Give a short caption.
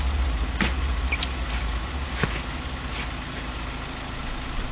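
A 4x4's engine idling steadily, with scattered sharp clicks and knocks.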